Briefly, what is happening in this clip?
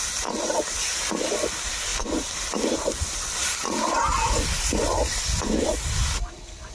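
A wooden spatula stirs and scrapes prawns through frying masala in a metal karai, the oil sizzling.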